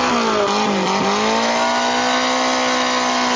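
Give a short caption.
Engine of a lifted Suzuki Samurai mud truck held at high revs as it churns through a mud pit, a steady high drone.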